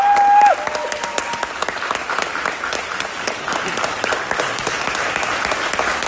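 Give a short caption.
Audience applauding, with the individual hand claps distinct.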